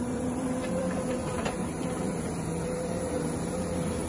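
CAT 930K wheel loader's diesel engine running steadily under load as the loader pushes a snow bank with its plow blade, with a few faint knocks.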